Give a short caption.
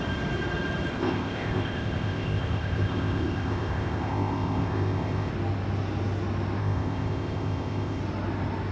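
Shinkansen train at a platform during the uncoupling of its two sets.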